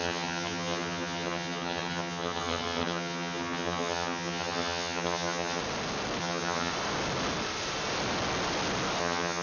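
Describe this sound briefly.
Loud, steady wind rush on the onboard camera of a Go Discover FPV electric model plane in flight, with the faint steady whine of its upgraded brushless motor and propeller underneath.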